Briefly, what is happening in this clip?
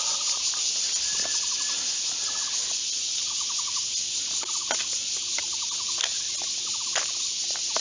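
VFC HK416D Gen2 gas blowback airsoft rifle fired in semi-auto, single shots.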